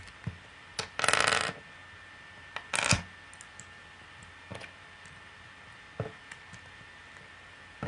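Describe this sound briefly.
Plastic Lego bricks being handled and snapped together on a wooden tabletop: faint scattered small clicks and taps.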